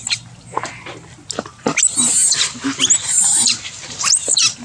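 Long-tailed macaque screaming: a sharp rising squeal at the start, then a string of shrill, harsh shrieks with quick upward sweeps from about two seconds in, ending just before the close.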